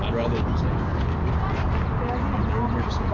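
Scattered, faint voices of players and spectators calling and chatting at a youth baseball field, over a steady low background rumble.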